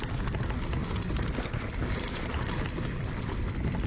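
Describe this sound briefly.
Mountain bike ridden down a dry dirt trail: tyres rolling over dirt, rapid clicks and rattles from the bike over the bumps, and a low rush of wind on the camera microphone.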